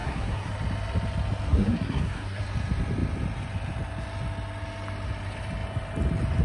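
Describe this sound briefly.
Wind buffeting the microphone in repeated gusts over a steady low rumble.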